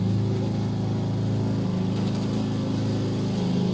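A motor running at a steady, even pitch: a continuous low drone.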